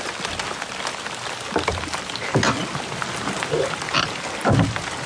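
Heavy rain falling on lake water and on a canoe, a steady patter, with a handful of short knocks scattered through it, the loudest about four seconds in.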